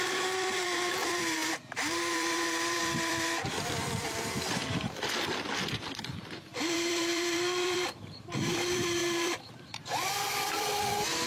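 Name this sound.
RC excavator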